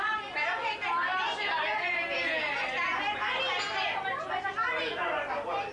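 Several people talking at once: lively, overlapping conversation around a table, with no single voice standing out.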